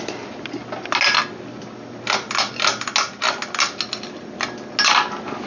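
Sharp, irregular clicks and taps, about a dozen in quick succession in the middle and a louder one near the end, over the faint low hum of a running ceiling fan.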